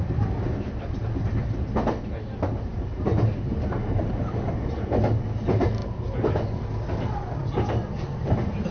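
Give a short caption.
Meitetsu electric commuter train running along the track, heard from inside the front car: a steady low rumble of wheels on rail, with scattered clicks as the wheels pass rail joints.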